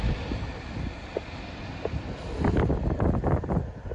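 Wind buffeting the microphone in gusts, a low rumbling that grows stronger in the last second or so.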